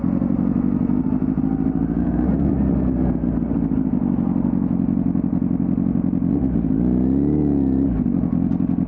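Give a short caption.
2009 Kawasaki Ninja ZX-10R's 1000cc inline-four engine through a full aftermarket exhaust, running at a mostly steady speed while riding.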